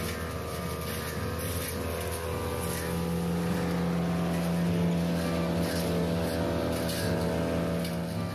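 Backpack brush cutter's small petrol engine running steadily at cutting speed while its blade is swept through a hedge, with faint swishes as it cuts the foliage.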